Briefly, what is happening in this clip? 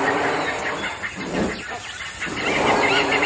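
Birds calling in forest, several overlapping calls.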